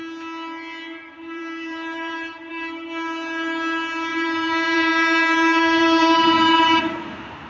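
Rajdhani Express locomotive sounding its horn as it approaches: one long, steady single-tone blast of about seven seconds, then a short toot and a louder blast near the end, its pitch sagging slightly at the very end. Under the horn the rumble of the train on the rails grows louder over the last few seconds.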